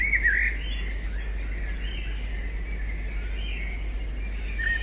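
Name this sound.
songbird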